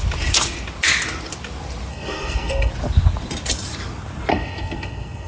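Scattered clicks and light knocks from tools and parts being handled during a car repair, with a sharp click about half a second in and a small cluster of knocks a little after the middle.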